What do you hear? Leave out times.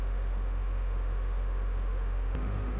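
Farm loader's diesel engine running steadily with a low hum.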